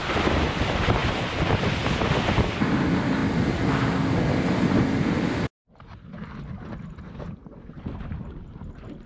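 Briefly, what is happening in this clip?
Aluminium fishing boat running at speed under outboard power: a low motor drone with wind buffeting the microphone and spray rushing along the hull.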